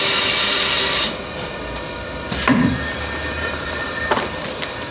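Ecofill HT1 aseptic bag filler at work: a steady hiss cuts off suddenly about a second in. About a second later comes a sharp clack, then a steady high tone for about a second and a half, ending with a second clack.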